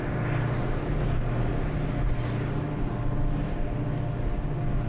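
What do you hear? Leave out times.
Two Pacific National 81 class diesel-electric locomotives, each with an EMD 645 two-stroke V12, hauling a wheat train up a grade: a steady, deep engine rumble with a held low hum, swelling as they pass.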